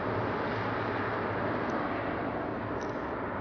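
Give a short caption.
Four Europrop TP400 turboprop engines of an Airbus A400M Atlas transport at take-off power, a steady low drone with propeller noise as it rolls, lifts off and climbs past.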